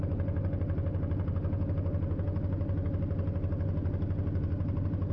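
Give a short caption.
A boat's inboard engine running steadily under way at a constant speed, an even, unchanging drone.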